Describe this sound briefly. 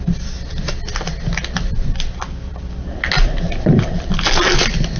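A trading-card pack's plastic wrapper being torn open.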